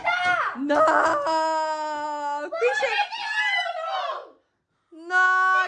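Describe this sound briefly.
Girls' excited voices shrieking and exclaiming in a small room, high and sliding in pitch.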